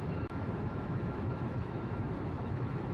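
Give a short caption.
Airliner cabin noise: the jet engines running at high power under a steady rush of air, heaviest in the low end, as the plane takes off and climbs.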